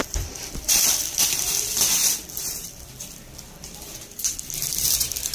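Clear plastic packaging and cardboard rustling and crinkling as a small child handles and pulls at a wrapper, in short scattered rustles with a quieter pause in the middle.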